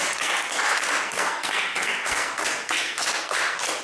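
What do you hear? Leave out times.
A group of children applauding, many quick hand claps overlapping into a dense, steady patter.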